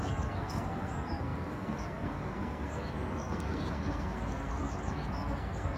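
Small songbirds singing: high chirps, looping whistled phrases and quick trills, over a steady low rumble.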